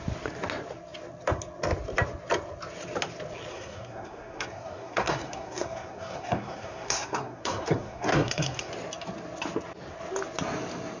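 Irregular clicks, clacks and knocks of hands and pliers working the plastic clips, hose fittings and frame of a car radiator pack while it is freed from the front of the car. The loudest knocks come about halfway through and again a little later. A faint steady hum runs underneath.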